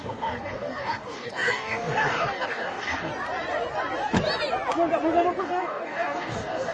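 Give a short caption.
Crowd chatter.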